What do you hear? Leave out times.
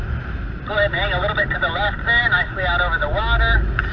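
Wind rushing over the microphone of a camera worn in paragliding flight, a steady low rumble.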